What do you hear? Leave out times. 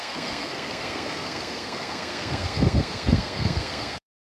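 Fast-flowing river water rushing steadily.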